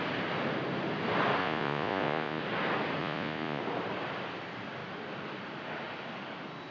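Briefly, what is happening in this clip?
Boeing 767-300ER airliner's twin jet engines heard from beside the runway during its landing roll.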